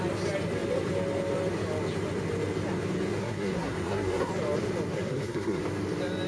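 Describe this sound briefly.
Steady cabin noise inside a McDonnell Douglas MD-11 airliner taxiing after landing: the engines and airflow make a low, even drone with a constant humming tone.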